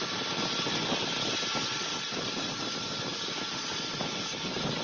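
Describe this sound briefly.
Hitachi combination woodworking machine: first its table saw runs with a steady hum as a board is ripped along the fence, with a few sharp clicks.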